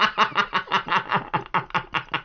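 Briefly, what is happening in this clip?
Two men laughing hard together.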